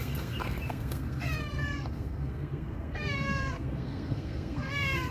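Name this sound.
cat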